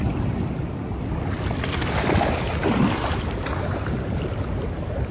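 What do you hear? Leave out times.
Steady rush of river current.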